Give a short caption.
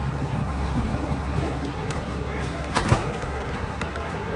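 Inside a 2002 MCI D4000 coach under way: its Detroit Diesel Series 60 engine runs with a steady low rumble under road and tyre noise.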